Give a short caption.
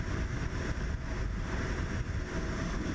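Snowmobile running along at speed, its engine drone under a steady rush of wind noise on the helmet-mounted microphone.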